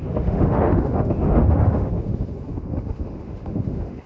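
Wind buffeting the phone's microphone in gusts, a low rumbling rush that swells about one and a half to two seconds in and then eases.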